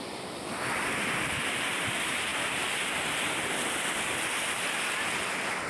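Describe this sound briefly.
Sea surf breaking and foaming over shoreline rocks.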